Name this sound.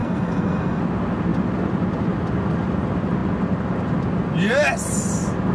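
pickup truck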